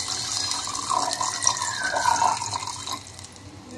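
Tamarind juice poured in a stream into an aluminium pot of fried spices, splashing as it fills; the pouring fades out about three seconds in.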